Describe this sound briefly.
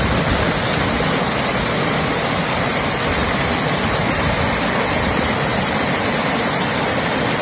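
Rushing water tumbling over rocks: a steady, loud, unbroken rush that cuts in abruptly.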